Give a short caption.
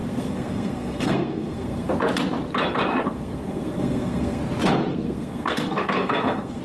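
Chiropractic drop table banging down under the chiropractor's thrusts on the ribs.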